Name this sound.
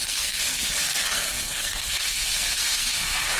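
fountain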